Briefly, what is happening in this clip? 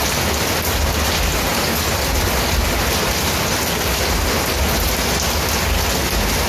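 Steady rain falling on a clay-tiled roof and garden foliage: an even hiss with the fine patter of single drops.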